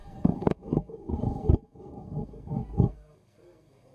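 A person laughing and making playful vocal noises, with two sharp knocks about a second apart, over a steady high hum. Everything drops away about three seconds in, leaving faint room noise.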